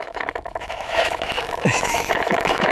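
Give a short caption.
Handling noise on the camera's microphone.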